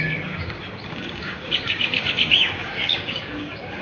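Small songbirds chirping and calling, with a quick run of repeated notes about two seconds in and short falling calls around it.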